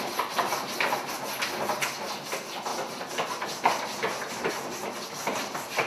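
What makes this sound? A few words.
chalk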